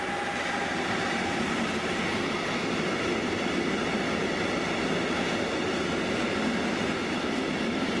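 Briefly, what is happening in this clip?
Electric-hauled freight train of tank wagons rolling past, a steady rumble and clatter of steel wheels on the rails.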